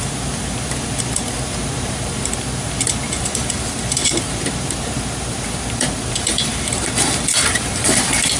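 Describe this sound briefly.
Scattered small clicks and rattles as the circuit board and wiring of an Ibanez DE7 delay pedal are handled and fitted back into the pedal's case.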